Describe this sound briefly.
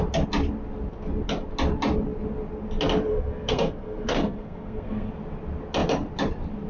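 Overhead ladle crane lifting a ladle of molten steel, heard from inside the operator's cab.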